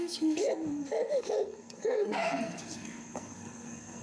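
A baby giggling and babbling in short bursts during the first couple of seconds, then going quieter.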